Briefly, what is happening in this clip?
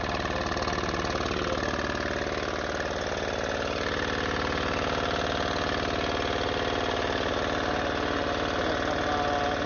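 Small air-cooled single-cylinder diesel engine of a pressure washer running steadily on test after repair.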